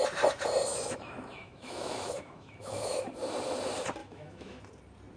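Air blown through the water passage of a Silver Star iron to clear scale deposits: four hissing bursts over about four seconds, then a single light click.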